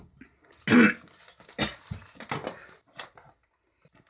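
A power plug pushed into a wall socket and the cord and portable DVD player handled, giving several sharp clicks and knocks. One loud short burst about a second in is the loudest sound.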